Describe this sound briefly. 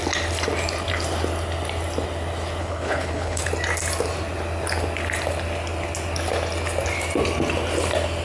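A kitten gnawing and licking raw meat on a bone: faint, scattered wet chewing clicks over a low steady hum.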